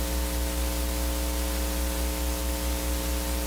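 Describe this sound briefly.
Steady electrical mains hum with its overtones over a constant static hiss.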